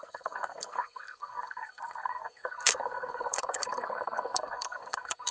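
Stick welding on stainless steel: a buzzing crackle that comes and goes, broken by irregular sharp clicks and one loud crack about three seconds in, as the rod is struck to start the arc.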